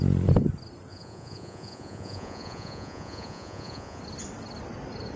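Hummingbird hovering at a nectar feeder, its wings giving a soft, steady hum. A high chirp repeats about three times a second throughout, and a short loud thump comes at the very start.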